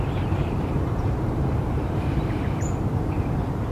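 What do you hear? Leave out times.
Scattered faint, short bird calls over a steady low rumble.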